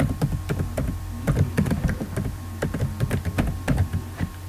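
Typing on a computer keyboard: a quick, irregular run of key clicks that stops near the end, over a steady low hum.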